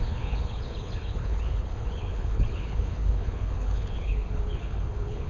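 Honey bees buzzing around an open hive and a frame lifted out of it, a steady hum with no breaks.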